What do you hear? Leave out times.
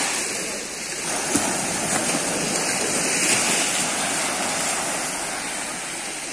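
Small waves breaking and washing up a sandy beach.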